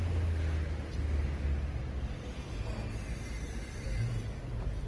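City street traffic: a low engine rumble, strongest in the first two seconds and again briefly near the end, over a steady background of street noise.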